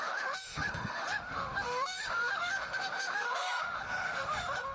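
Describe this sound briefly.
A large flock of Canada geese honking, many calls overlapping in a constant chorus.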